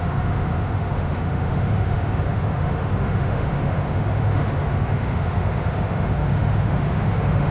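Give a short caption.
Florida East Coast Railway freight train's GE ES44C4 diesel locomotives approaching and passing.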